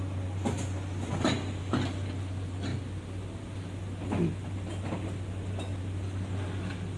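Scattered metallic clinks and knocks from tyre-changing work on a wheel at a tyre machine, over a steady low hum.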